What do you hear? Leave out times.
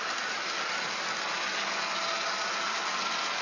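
Model railroad freight cars rolling past close by: a steady rush of small metal wheels on track with fast clicking over the rail joints.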